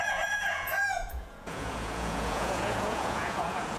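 A loud, wavering animal call with a strong pitch lasts about the first second and a half and cuts off sharply. Steady background noise follows.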